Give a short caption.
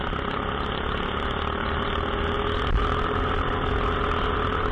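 Rental go-kart engine running under throttle, its pitch rising and falling as the kart laps the track.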